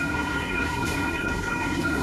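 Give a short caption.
Freight train of container wagons rolling through a level crossing, a steady low rumble of wheels on rail with occasional clacks. The crossing's warning bells ring steadily the whole time the train passes.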